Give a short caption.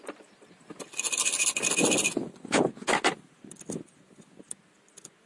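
Hacksaw cutting a notch into a zinc-plated steel draw bolt held in a bench vise.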